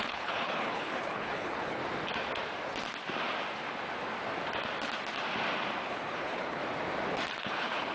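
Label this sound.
fireworks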